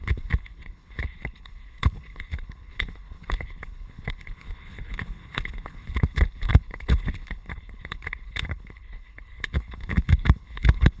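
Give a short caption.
Mountain bike clattering and rattling over a rocky, gravelly trail: many quick knocks and jolts in uneven bursts over a low rumble.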